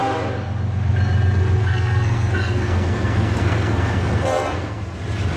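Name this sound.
freight train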